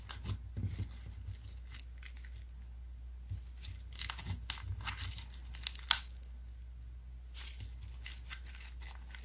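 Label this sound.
slime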